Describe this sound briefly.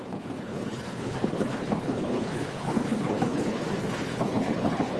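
JR West 223 series electric train running into a station platform, a steady rumble of wheels on rails with clicking over rail joints and points.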